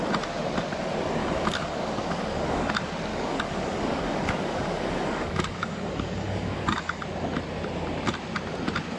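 Fast rocky mountain creek rushing steadily, with footsteps on a dirt trail making short crunches about once a second.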